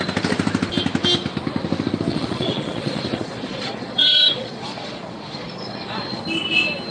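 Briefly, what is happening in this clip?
Street noise.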